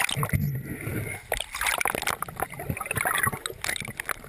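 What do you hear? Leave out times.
Water splashing and sloshing around a small boat, with irregular knocks and splashes.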